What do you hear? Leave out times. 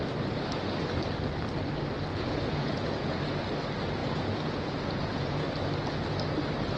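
Steady rain falling, an even hiss with no breaks, mixed with water running along a concrete drainage channel.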